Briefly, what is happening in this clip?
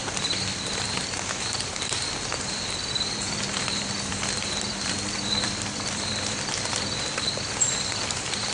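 Woodland ambience: an insect calling in a steady, high-pitched pulsing rhythm, with a few scattered sharp clicks and crackles in the dry leaf litter.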